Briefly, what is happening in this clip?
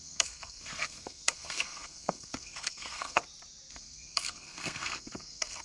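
Crickets chirring steadily throughout.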